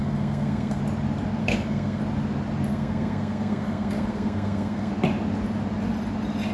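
Chopsticks and spoons clinking now and then against ceramic plates and bowls during a meal, two clinks sharper than the rest, over a steady low hum.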